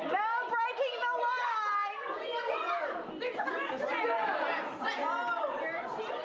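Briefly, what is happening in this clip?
A crowd of young people shouting and cheering over one another in a loud, continuous hubbub of overlapping voices, urging on players in a party game.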